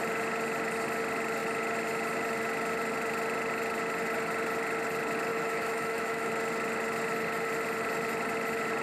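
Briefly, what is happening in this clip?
Metal-turning lathe running with its chuck spinning: a steady mechanical hum with several held whining tones.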